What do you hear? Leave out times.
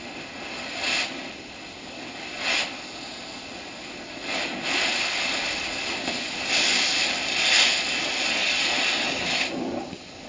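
Cutting torch hissing steadily against the steel truck frame, with louder blasts of hiss when the cutting oxygen is fired.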